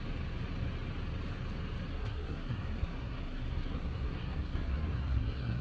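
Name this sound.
vehicle engine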